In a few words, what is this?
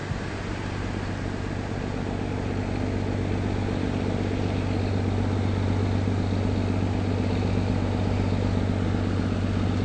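boat engine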